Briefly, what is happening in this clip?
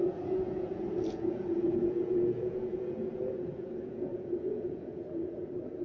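Sydney Trains A-set Waratah electric train pulling out of the platform.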